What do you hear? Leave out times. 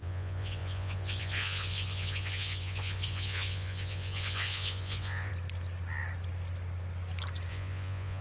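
Water pouring and trickling as cleaned small fish are washed and handled by hand.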